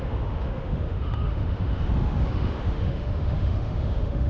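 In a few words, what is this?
variometer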